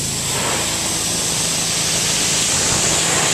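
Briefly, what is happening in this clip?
Pressure washer running: the high-pressure water spray hisses against wooden deck boards over the steady hum of the machine's engine.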